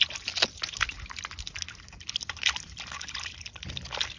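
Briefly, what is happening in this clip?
Call ducks feeding in a small pool of water: bills dabbling and splashing with wet dribbling sounds, mixed with irregular crisp crunches as they bite and tear at a cabbage leaf.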